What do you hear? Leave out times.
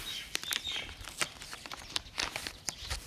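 Wet-wipe packet being torn open and crinkled in the hands: a dense, uneven run of crackles and rustles as the packaging is ripped and handled.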